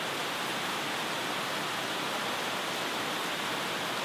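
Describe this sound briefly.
A small river's white water rushing steadily over a rocky cascade.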